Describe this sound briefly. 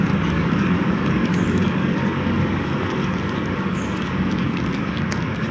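Three puppies eating rice from a plastic plate: a dense run of small wet chewing and smacking sounds over a steady low hum.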